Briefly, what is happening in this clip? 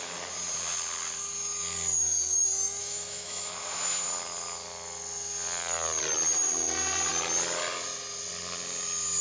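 Align T-Rex 500 electric radio-controlled helicopter flying aerobatics. The rotor and motor whine rises and falls in pitch and loudness as it swoops and flips.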